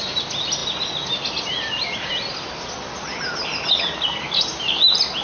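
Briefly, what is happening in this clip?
European goldfinches twittering: a fast, continuous run of high chirps and short trills.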